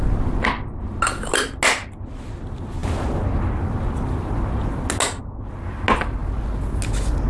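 Sharp plastic clicks and taps as lipstick tubes and their caps are handled and a cap is pulled off: a quick cluster of clicks about a second in, then single clicks spaced out later, over a steady low rumble.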